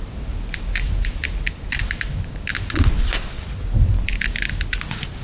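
Velcro between the two halves of a green wooden toy vegetable being peeled apart, a series of crisp crackling ticks that start about half a second in and come in uneven clusters.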